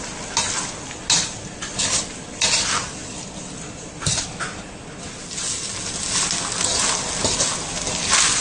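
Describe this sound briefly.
Wooden spatula scraping and knocking against a steel wok while fried rice is stir-fried.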